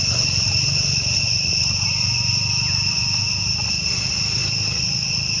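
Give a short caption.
Steady insect drone of two unbroken high-pitched tones, over a low steady rumble.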